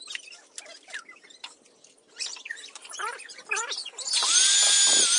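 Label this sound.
power tool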